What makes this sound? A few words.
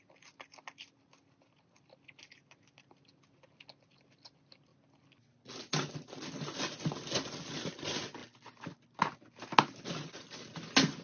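plastic bag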